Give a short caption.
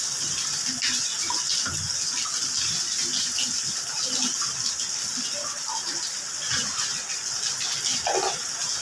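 Shallots being peeled by hand: small, scattered clicks and scrapes of skins and fingers, over a steady hiss.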